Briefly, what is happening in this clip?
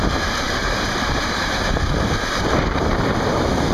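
Freight trains passing close by: a steady rumble and rattle of wagon wheels on the rails.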